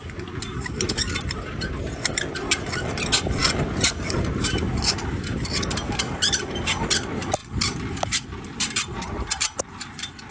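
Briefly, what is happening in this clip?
Semi-trailer landing gear being cranked by hand, its gearbox and crank giving a string of rapid metallic clicks as the leg lowers its foot pad onto the ground.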